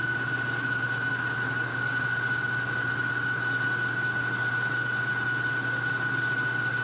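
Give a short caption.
Grizzly G0776 lathe running on power feed while boring out the bore of a cast iron pulley, taking about a 12-thousandths pass. A steady high whine over a low hum, unchanging throughout.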